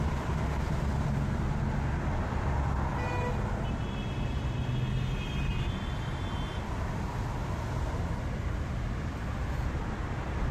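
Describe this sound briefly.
Steady road traffic on wet pavement: tyre hiss and engine hum of passing cars, vans and buses.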